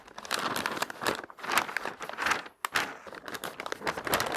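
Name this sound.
paper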